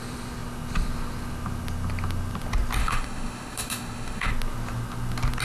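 Computer keyboard keys pressed a few at a time, a handful of separate sharp clicks spread over several seconds, while editing code rather than typing steadily.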